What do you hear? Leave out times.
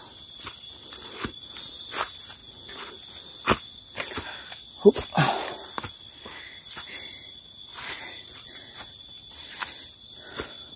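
Footsteps crunching over dry leaves and cut bamboo debris on a forest path, over a steady, shrill insect drone.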